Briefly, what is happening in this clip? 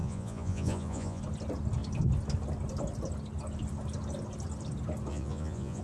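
River water splashing and trickling with many small drips, over a low steady hum.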